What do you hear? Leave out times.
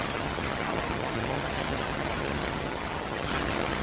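Steady rushing of whitewater river rapids around the raft.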